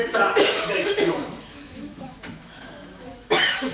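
A person coughing loudly: a harsh fit in the first second and a half, then one sharp cough near the end, with some speech between.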